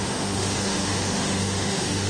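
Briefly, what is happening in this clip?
Craftsman riding lawn mower's engine running steadily under load as its deck mulches dry fallen leaves.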